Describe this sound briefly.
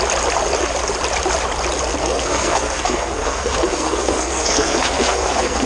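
Creek water flowing, a steady rush and trickle of the stream.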